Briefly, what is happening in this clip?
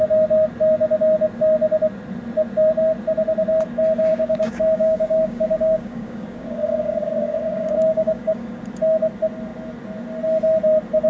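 Morse code from a 2-metre CW beacon (an Etherkit Si5351a on 144.278 MHz, downconverted to 24 MHz) heard as a single keyed tone in an SDR receiver's CW audio, switching on and off in dots and dashes. A steady low hum runs underneath.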